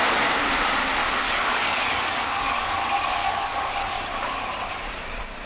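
Keihan electric train running close past on the tracks: a dense rush of wheel and running noise that slowly fades as the cars go by, with a faint steady whine through the middle.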